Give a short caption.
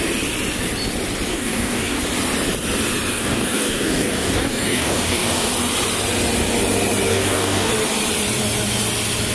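Traffic passing on a rain-soaked road in heavy rain, a steady hiss of rain and wet tyres.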